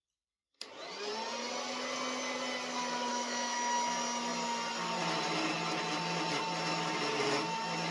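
Electric band saw in a cutting stand switching on about half a second in, its motor whine rising briefly and then running steadily as it cuts a metal bar.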